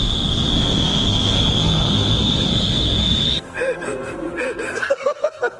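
Indoor skydiving wind tunnel's airflow and fans running loud and steady, with a high whine, cutting off suddenly about three and a half seconds in. Then short gasps, panting and laughter from an exhausted flyer.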